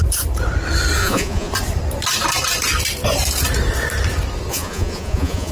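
Close-up eating sounds: chewing, lip smacks and sharp wet clicks of a mouth eating fish and rice by hand, with a denser burst of crackly clicks about two and a half seconds in as fingers pick at the fish on a steel plate. A low steady rumble runs underneath.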